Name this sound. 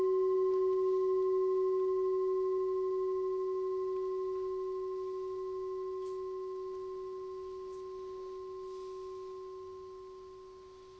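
bell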